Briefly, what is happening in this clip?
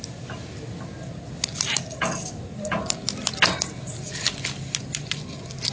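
Wrapped stick lollipops handled between fingers: the wrappers crinkle and click in an irregular run of sharp clicks and rustles.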